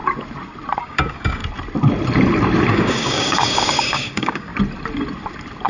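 Underwater sound of a scuba diver breathing through a regulator: a rush of bubbling and hiss starts about one and a half seconds in and lasts about two and a half seconds, with scattered small clicks and pops around it.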